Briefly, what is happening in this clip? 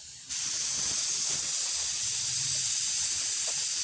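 Air spray gun hissing as it sprays clear coat.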